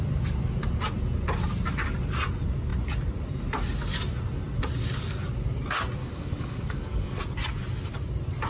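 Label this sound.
putty knife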